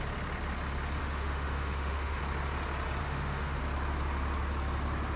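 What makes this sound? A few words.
truck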